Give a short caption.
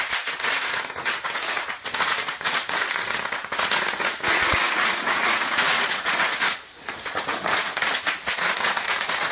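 Bubble wrap popping under the wheels of an electric wheelchair rolling over it: a dense, rapid crackle of pops, sounding like fireworks.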